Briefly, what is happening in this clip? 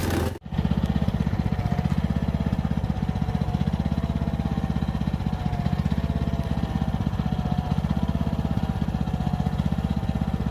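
Small engine of a walk-behind cultivator running steadily under load, driving an attached brush-cutter blade that cuts corn stalks, with a crackle of stalks being chopped.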